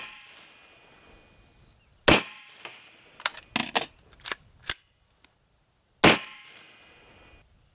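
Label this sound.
rifle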